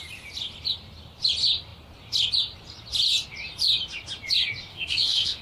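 Small songbirds chirping: clusters of short, high chirps repeated every half second or so.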